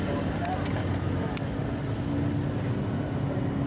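An engine running steadily in a race pit area, a continuous low drone, with people's voices over it.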